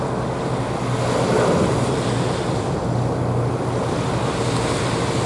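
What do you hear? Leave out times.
Wind buffeting the microphone over steady sea noise, with a faint steady low hum underneath.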